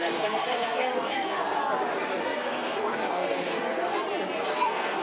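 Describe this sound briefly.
Crowd of guests talking at once in a large hall: dense, overlapping chatter at a steady level.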